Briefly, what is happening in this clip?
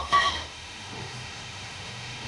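Metal spatula stirring chicken in masala in a black kadhai, over a low steady sizzle of frying.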